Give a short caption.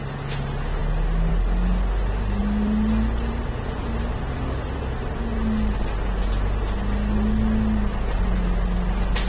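Alexander Dennis Enviro 500 MMC double-decker bus heard from inside.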